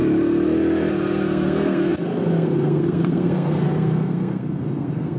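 Small 115cc cub motorcycle engine running at a steady pitch. About two seconds in, its deep hum drops away and it turns rougher, and it fades slightly toward the end.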